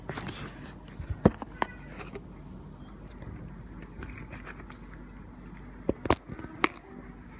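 Cardboard box being opened by hand, its flaps giving a few sharp clicks and knocks, the loudest about a second in and a cluster around five and a half to six and a half seconds in, over a faint steady hiss.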